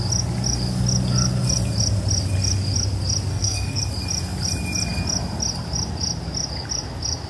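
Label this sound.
cricket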